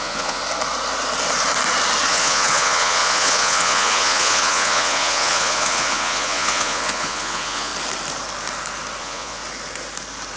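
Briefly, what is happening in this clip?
N-gauge model train (TOMIX Kintetsu 80000 series Hinotori, eight cars) running on track.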